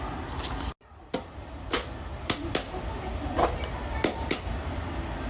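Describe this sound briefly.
Fidget toys and metal putty tins being handled and set down: a quick, irregular run of sharp clicks and taps, breaking off abruptly a few times.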